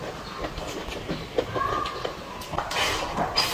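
Close-miked chewing: steady, irregular wet clicks of a mouthful of braised pork belly and rice being chewed. A short squeak comes about one and a half seconds in. Near the end there is a brighter hissy burst as rice is shoveled from a glass bowl into the mouth with chopsticks.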